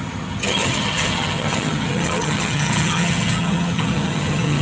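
Socket ratchet wrench working a bolt on a car's transmission, its pawl clicking, with a sharp metallic knock about half a second in and a low hum behind it.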